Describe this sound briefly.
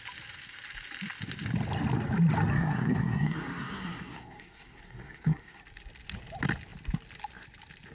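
Underwater sound picked up through a GoPro housing.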